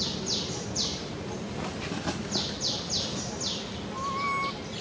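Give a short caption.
Wild birds calling.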